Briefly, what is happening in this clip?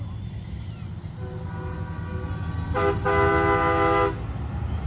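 Semi trucks' air horns blowing: two short toots.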